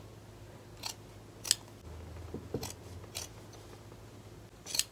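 Scissors snipping through a knit cut-and-sew top, cutting the sleeve off along its seam: about five separate snips, unevenly spaced.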